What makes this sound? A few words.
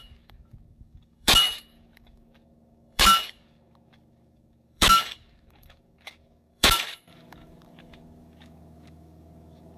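rifle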